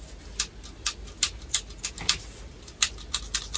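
Aperture ring of an SMC Pentax-M 28mm f/2.8 lens being turned through its click stops: about ten light, sharp clicks, a few a second, starting about half a second in with a short pause midway.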